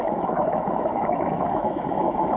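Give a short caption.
Scuba regulator breathing heard underwater, muffled.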